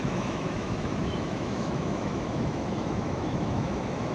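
A fast river rushing steadily, an even wash of water noise.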